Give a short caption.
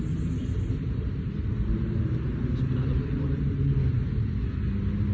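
Steady low outdoor rumble with a faint, slightly wavering hum; no club strike.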